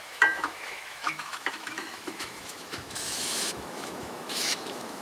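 Aerosol spray can hissing onto the Toyota FJ Cruiser's rear brake caliper and rotor in two short bursts, one about three seconds in and a shorter one near the end, after a few light clicks and clinks of metal parts.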